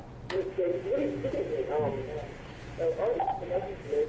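A caller's voice coming in over a telephone line, muffled and hard to make out, in two short stretches, over a steady low hum on the line.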